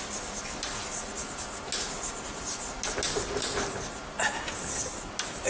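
Chalk writing on a blackboard: faint, irregular scratches and taps of the chalk as a word is written out.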